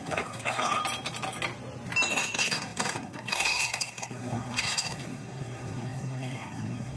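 Ice cubes tipped from a scoop into glass tumblers, clinking and rattling against the glass in several quick bursts over about four seconds, then settling into a softer stretch.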